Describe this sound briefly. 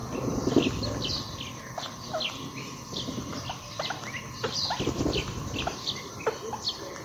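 Birds chirping and calling in many short notes.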